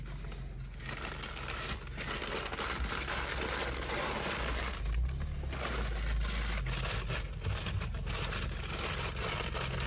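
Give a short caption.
Brown paper food bag crinkling and rustling as it is handled, over a steady low rumble.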